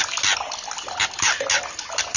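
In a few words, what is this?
songbird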